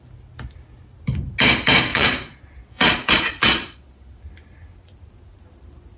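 Metal spoon clinking against the rim of a plate while mayonnaise is smoothed over the salad: a run of four quick clinks, then three more about a second later.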